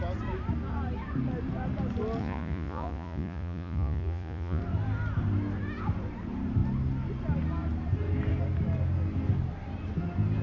Washington Park, South Doctor Martin Luther King Junior Drive, Chicago, IL, USA - bud biliken picnics